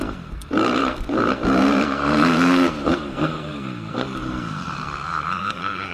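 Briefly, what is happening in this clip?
Motocross bike engine heard from on the bike, revving hard and dropping back again and again as the rider accelerates, shifts and rolls off the throttle around a dirt track.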